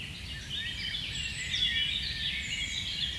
Limbourg, Belgium - Forest waking up
Forest quietly waking up, very early on the morning. Ambiance is not noisy, it's appeased. Robin singing on a nearby tree, and distant blackbirds.